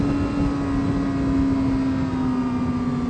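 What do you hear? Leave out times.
2009 Suzuki GSX-R600's inline-four engine running at steady high revs under way. Its note dips slightly in pitch in the later part, over a steady rush of wind.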